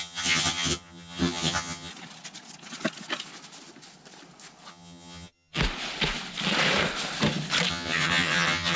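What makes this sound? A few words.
footsteps in snow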